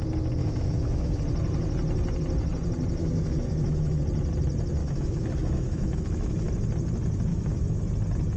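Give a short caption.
Diamond DA42's twin engines and propellers heard from inside the cockpit, running at low power as the aircraft rolls out and taxis after landing.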